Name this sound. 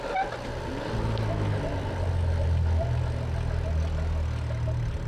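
vehicle ride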